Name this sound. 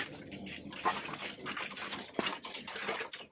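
scuffling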